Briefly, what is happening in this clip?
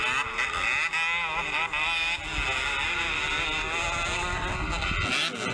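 Several small motorcycles racing around a dirt track, their engines revving up and down, several at once with rising and falling pitch.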